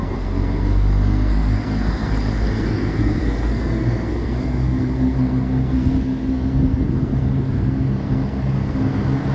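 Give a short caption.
Chiltern Railways Class 168 Turbostar diesel multiple unit running with a steady engine hum.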